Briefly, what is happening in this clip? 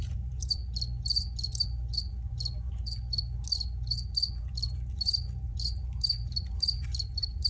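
Crickets chirping.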